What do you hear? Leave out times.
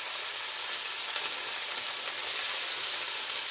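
Chopped raw chicken breast sizzling in hot olive oil in a frying pan, with small crackles. The sizzle grows steadily louder as more pieces go into the oil.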